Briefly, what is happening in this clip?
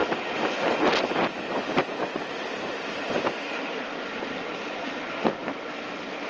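Pullman coaches running past on jointed track, their wheels clattering in an uneven run of clicks and knocks.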